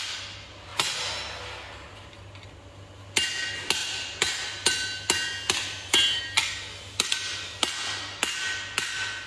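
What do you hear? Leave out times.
Mechanical power hammer pounding a red-hot steel knife blank in rapid, evenly repeated blows.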